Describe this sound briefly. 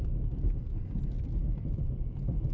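Ford F-350's 6.7-litre Power Stroke V8 turbo-diesel running under load while pushing a snowplow along a rutted, snow-covered road, with a few knocks from the ruts.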